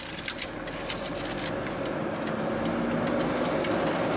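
Cab-over camper driving, heard from inside the cab: steady engine and road noise that grows slowly louder, with a few light clicks.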